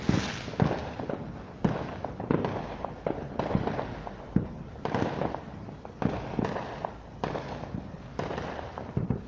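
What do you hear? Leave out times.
Fireworks going off, a dense run of bangs and pops at irregular intervals.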